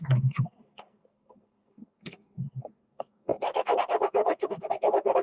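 A few light taps and clicks, then about three and a half seconds in a quick back-and-forth rubbing on paper or card, about eight strokes a second.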